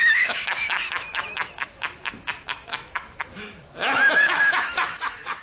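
A man laughing hard. A high-pitched squeal of laughter comes first, then quick rhythmic gasps of laughter about four a second that fade, and a second loud outburst about four seconds in that trails off into more gasps.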